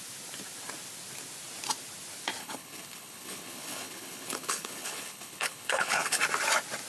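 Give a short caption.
Handling noise from eyepieces being set down on a tabletop: a few light clicks and knocks.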